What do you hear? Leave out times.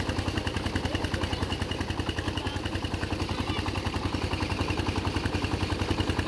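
Miniature DIY rice thresher running steadily: its small motor drives the threshing drum with an even, fast-pulsing mechanical run, as threshed rice grain pours out of the chute.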